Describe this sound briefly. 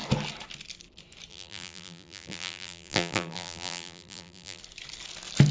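Plastic wrapping crinkling and tearing as it is pulled off a set of comic books by hand, in irregular rustles with a few sharper, louder crackles.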